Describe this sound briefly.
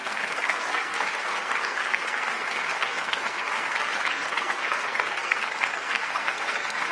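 Audience applauding: many hands clapping in a dense, steady wash at an even level.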